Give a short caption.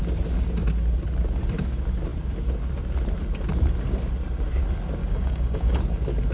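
Jeep driving a rough off-road trail: the engine runs at low revs with its note rising and falling over a heavy low rumble, with scattered knocks and rattles.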